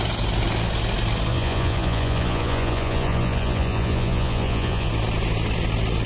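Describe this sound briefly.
Helicopter turbine and rotor running.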